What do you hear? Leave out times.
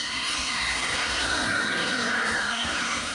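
Synergy N5C RC helicopter's OS 55HZR nitro engine and rotor blades running in flight. The whining buzz swoops up and down in pitch again and again as the helicopter manoeuvres.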